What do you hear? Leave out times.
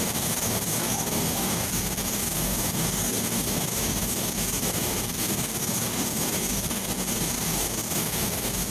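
Steady, loud drone of industrial machinery: a constant rush of air-like noise over a low hum, unchanging throughout.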